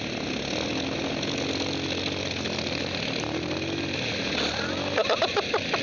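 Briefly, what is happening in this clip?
Quad (ATV) engine running under load as it wades through water, its pitch shifting with the throttle.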